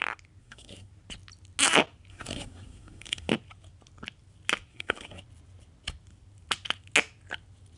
Sound effects > Other
Flarp, Goopy Toy Squishing
Flarp is a goopy toy that you press into and it makes fart-like squishing sounds. I promise i didn't use this for anything untoward Recorded using an external Rode video shotgun mic on a Zoom H1essential recorder
squish, blood, flarp, squishy, jelly, guts, gore, gross, goopy